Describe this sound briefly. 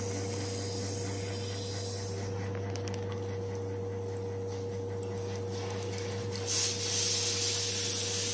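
La Marzocco GS3 AV espresso machine's rotary pump switching on with a click and running with a steady low hum as it pulls an espresso shot.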